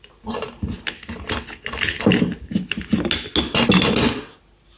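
A small screwdriver works the screws of an angle grinder's metal blade guard, and the guard is lifted off the gear head: a run of irregular metallic clicks, ticks and rattles, loudest about two and four seconds in.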